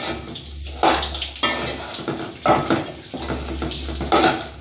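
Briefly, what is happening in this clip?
A slotted metal spoon scraping and clinking against an aluminium kadai as a dry beetroot stir-fry is stirred.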